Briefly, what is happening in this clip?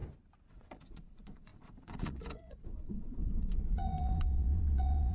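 Inside a Ford car.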